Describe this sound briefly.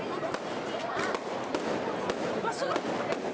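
Aerial fireworks bursting overhead in a string of bangs and crackles.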